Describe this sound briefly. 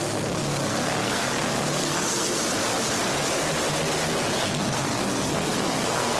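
Small engines of several winged sprint-style racing karts running hard around a dirt track, a loud, steady engine racket with no let-up.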